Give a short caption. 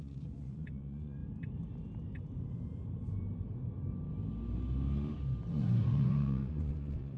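A car driving, with steady engine and road rumble.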